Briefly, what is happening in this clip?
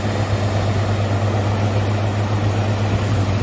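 Heavy diesel machinery of a whole-tree chipping setup, a Peterson 5900E chipper with a log loader and feeding machine beside it, running steadily with a loud, low drone.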